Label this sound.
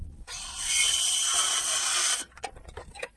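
power drill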